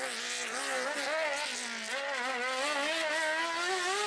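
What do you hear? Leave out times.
Suzuki motorcycle engine of a Fiat 126 slalom special, revving hard. Its pitch climbs and drops again and again as the car is driven through a cone slalom, with short breaks at the gear changes.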